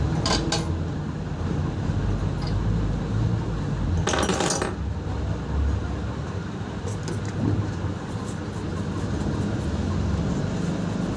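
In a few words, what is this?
metal tools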